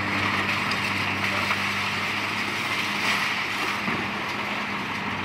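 Diesel engine of a demolition excavator running steadily, a constant low hum under a wide rushing noise as its grab works in the rubble. The sound cuts in suddenly at the start and stops just before the end.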